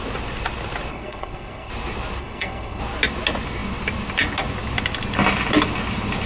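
Irregular clicks and pops over a faint hiss from a BSR turntable's stylus riding a quiet stretch of groove on a vinyl record. There are about a dozen sharp ticks, bunching together and getting louder near the end.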